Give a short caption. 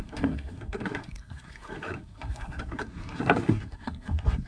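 Irregular knocks and scrapes of a blade cutting a squid into bait on a wooden paddle blade aboard a small boat, over a steady low rumble.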